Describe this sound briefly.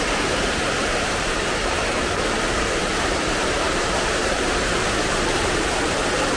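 City street ambience at night: a steady, even hiss of urban noise with no single sound standing out.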